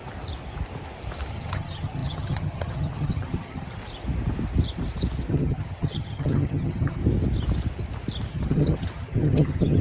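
Footsteps on a paved path in a walking rhythm, with low thumps that grow louder about halfway through.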